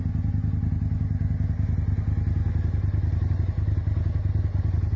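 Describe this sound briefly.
Aprilia RSV 1000's 998 cc 60° V-twin idling steadily through an Akrapovič SP Series exhaust.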